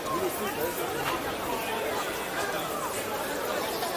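Chatter of several people talking at once, with overlapping voices and no single voice standing out. The level stays steady throughout.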